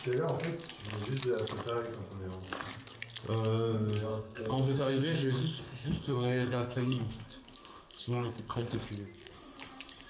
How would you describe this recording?
Fred Martin in the Kanal: 100 kg of clay serve as negative shape for a cast of peoples faces. More than 60 neighbours and friends came to have their face casted in plaster. Der Kanal, Weisestr. 59